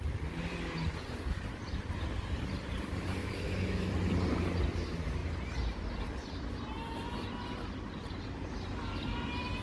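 Passing road traffic: a vehicle engine swells to its loudest about four seconds in and then fades, over a steady low traffic rumble.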